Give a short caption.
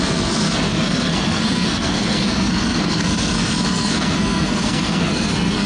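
Machinery running in a calcium carbonate powder coating plant: a steady, dense industrial hum with a faint steady whine over it.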